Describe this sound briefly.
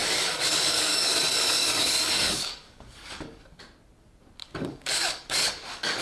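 Cordless drill boring angled pilot holes through plywood.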